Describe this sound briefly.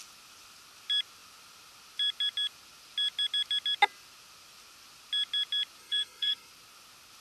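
Metal detector giving short beeps, all of one pitch, in irregular quick runs of two to about ten: its signal for metal under the search coil.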